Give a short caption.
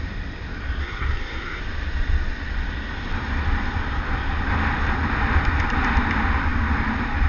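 Wind rushing over an action camera's microphone on a moving bicycle, a steady rumble with a hiss of the ride on top.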